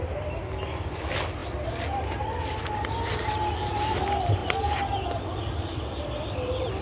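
A faint, long wavering call that rises and falls slowly in pitch and runs on for seconds with hardly a break, over a steady high insect-like buzz.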